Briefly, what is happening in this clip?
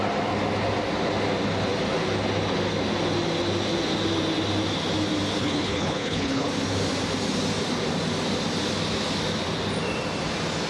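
200 Series Shinkansen, a 16-car H set, pulling into a station. The cars roll past with a loud, steady rumble, and a whine falls slowly in pitch as the train slows.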